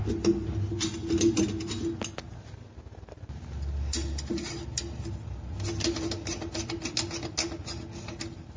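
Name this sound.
pipe fitting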